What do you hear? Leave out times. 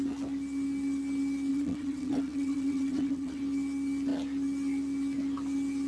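A steady low hum, one unchanging tone, with faint scattered clicks over the call audio.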